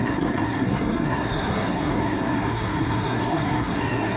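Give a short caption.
Helicopter engine and rotor noise heard from inside the cabin, steady and loud, as it flies with a firefighting water bucket slung below.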